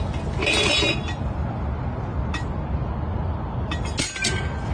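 HiO golf hole cutter set down on a putting green: a brief rustle about a second in, then a single sharp metallic clink about four seconds in and a fainter knock just after it, over a steady low background noise.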